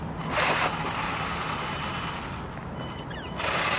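A 3D-printed electric RC car driving on asphalt: a steady rush of tyres on the pavement with a high motor whine, surging louder twice as it passes close, about half a second in and near the end.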